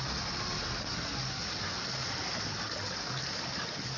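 Water rushing and splashing past the hull of a tour boat under way, with the boat's engine a low, uneven hum underneath.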